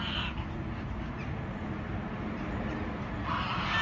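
Domestic geese honking: a short call right at the start and a longer burst of honks near the end, over a steady low rumble.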